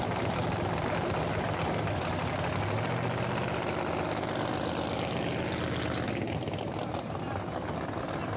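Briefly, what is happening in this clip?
Drag race car V8s at a drag strip. First a race car's engine revs up and is held high through a burnout. After a cut, an engine rumbles at low revs while the car rolls past.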